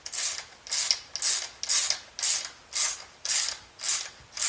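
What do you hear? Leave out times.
A hand ratchet clicking in repeated back-and-forth strokes as a fastener is turned.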